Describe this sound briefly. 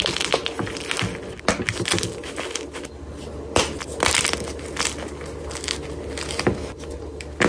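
Blocks of gym chalk crushed and crumbled by hand, a run of dry crunches and sharp crackles as the pieces break.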